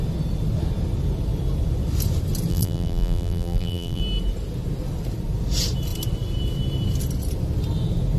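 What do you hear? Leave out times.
Steady low rumble of passenger train coaches rolling slowly past a level crossing, mixed with idling motorcycles in the waiting traffic. It is broken by several sharp metallic clicks and three brief, high ringing tones.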